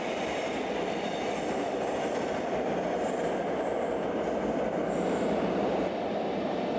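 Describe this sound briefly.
Airport Railroad electric commuter train moving on the tracks of an underground station: a steady loud rumble of wheels on rails.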